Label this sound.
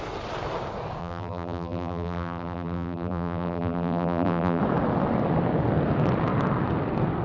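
jet engine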